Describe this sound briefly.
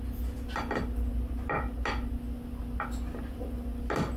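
A spatula knocking and scraping against a stainless steel mixing bowl and a glass baking dish as pudding is scooped and spread.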